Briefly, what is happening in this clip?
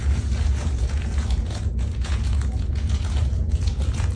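Miniature poodle puppies scuffling and playing with fabric toys on carpet: a continuous crinkly rustle with many small scrapes, over a steady low hum.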